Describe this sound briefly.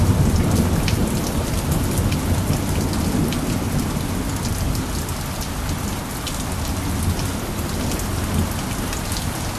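Steady rain falling, with many individual drops ticking on a surface.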